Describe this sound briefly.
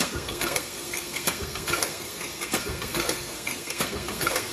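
Choctaek C1300 aluminium foil container press with a four-cavity mould running automatically at about 60 strokes per minute.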